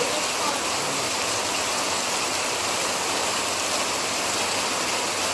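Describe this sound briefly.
Monsoon rain falling steadily, an even hiss that holds at one level throughout.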